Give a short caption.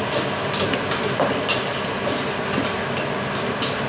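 Chopped carrots and sweet potato hissing as they cook in a little broth in a stainless steel pot, stirred with a wooden spatula that knocks lightly against the pot now and then.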